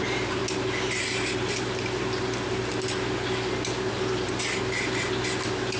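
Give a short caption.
Vegetable peeler scraping the skin off a cucumber.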